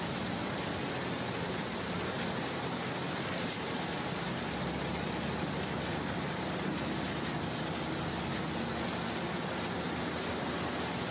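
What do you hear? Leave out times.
Concrete mixer truck's diesel engine running steadily, turning the drum as wet concrete pours out down the chute and onto a tremie hopper grate.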